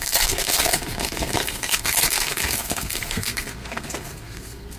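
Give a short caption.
A 2019 Panini Certified football foil card pack being torn open and its wrapper crinkled by hand.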